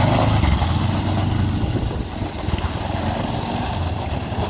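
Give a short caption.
2014 Arctic Cat ATV engine running as the quad is ridden, its note rising and falling with the throttle several times.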